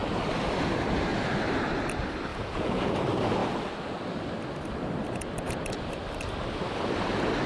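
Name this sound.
ocean waves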